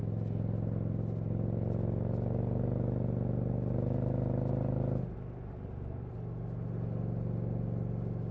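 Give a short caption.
Indian Challenger's PowerPlus V-twin through a Dr Jekill & Mr. Hyde aftermarket exhaust, heard from the rider's seat while cruising at steady speed.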